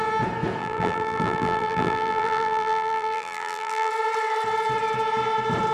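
A loud, steady horn-like tone held with several overtones, wavering briefly about three seconds in, over irregular low thumps.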